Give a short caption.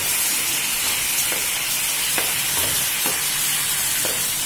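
Jaggery lumps melting in a little water in a non-stick pan on low heat, sizzling and bubbling steadily, the first stage of making jaggery syrup. A wooden spatula scrapes and taps against the pan now and then as the lumps are stirred.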